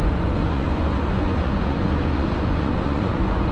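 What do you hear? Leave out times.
TVS Apache 200 motorcycle's single-cylinder engine running steadily at a constant cruising speed, mixed with rushing road and wind noise, inside a road tunnel.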